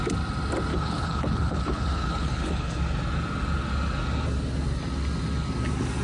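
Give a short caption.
Steady low hum of a vehicle engine idling nearby.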